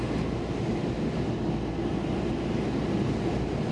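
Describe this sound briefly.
Inside a Stockholm Metro C14 subway car: the train running on the rails, an even, steady rumble of wheel and track noise with a faint steady whine above it.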